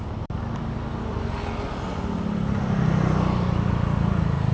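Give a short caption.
Motorcycle engine running while the bike is ridden at low speed, its pitch rising and falling with throttle a few times, under steady road noise.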